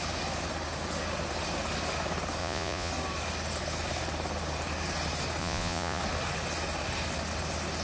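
Helicopter running steadily close by: a constant loud din of rotor and engine.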